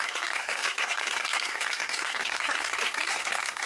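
A small group applauding, a dense patter of hand claps that cuts off suddenly.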